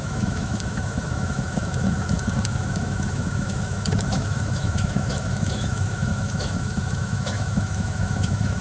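Wood fire burning in a Bushbox folding steel twig stove, crackling with scattered sharp pops over a steady low background.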